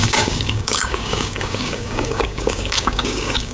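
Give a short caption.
A person biting and chewing pieces of mutton from a curry, eaten by hand: scattered sharp mouth clicks and smacks.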